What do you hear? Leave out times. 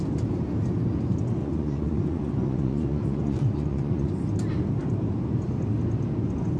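Steady cabin noise of a passenger airliner in flight, heard inside the cabin: an even, loud low rumble of engines and airflow.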